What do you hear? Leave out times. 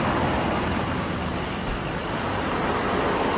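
Street traffic: cars passing by.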